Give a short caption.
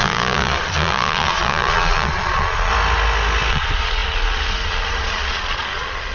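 Polaris Ranger XP 1000 side-by-side's twin-cylinder engine revving hard as it pulls away.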